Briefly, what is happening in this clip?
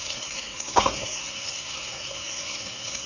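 Chops sizzling in a frying pan on a portable gas camp stove.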